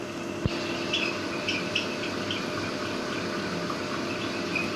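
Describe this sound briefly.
A 30 mm HSS twist drill boring into a spinning piston rod on a CNC lathe, under flood coolant.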